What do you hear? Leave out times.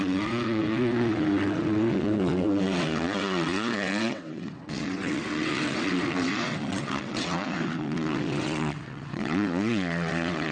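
Pro Circuit Kawasaki KX250F single-cylinder four-stroke motocross bike, its engine revving up and falling back again and again, with several brief cuts where the throttle is shut off.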